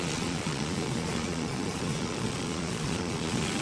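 Steady low background noise of room tone with no distinct events.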